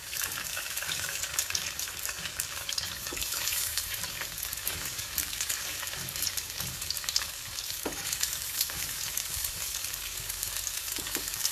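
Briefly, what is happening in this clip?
Poha-spinach cutlets shallow-frying in hot oil in a pan, laid in one by one: a steady sizzle with fine crackling throughout, and a few soft knocks.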